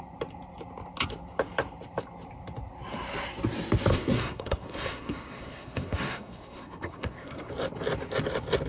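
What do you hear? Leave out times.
Scattered clicks, taps and rustles of plastic trim and a Torx screwdriver being worked as the steering column cover panels of a VW Tiguan are unscrewed and pulled off.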